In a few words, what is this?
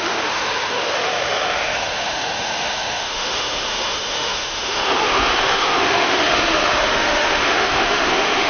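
gas torch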